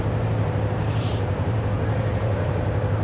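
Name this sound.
motorcycle engine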